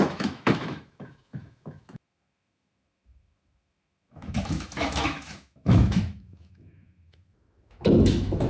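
A quick run of knocks and clatter, then a short silence, then two heavy thuds. The second thud, near the end, is the loudest and has a short ringing tail.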